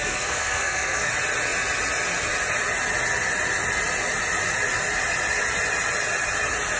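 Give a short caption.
Hand-held hair dryer running steadily, blowing hot air onto a dog-chewed plastic credit card to heat it.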